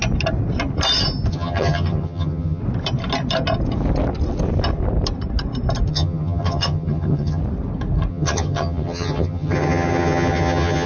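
Steel tie-down chain clinking and clanking against a chain binder, hooks and the wooden trailer deck while a load is chained down, with two loud metal clanks about a second in. About nine seconds in it gives way to a steady low rumble.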